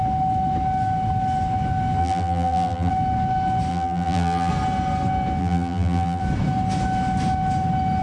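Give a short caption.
Diesel-hauled passenger train of stainless-steel coaches rolling past at close range: a constant low rumble of wheels on the rails, with one steady high-pitched tone held throughout.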